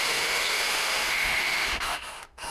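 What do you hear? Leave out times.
Steel box section being worked.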